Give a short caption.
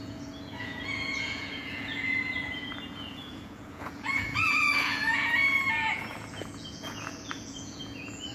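Birds calling in a garden.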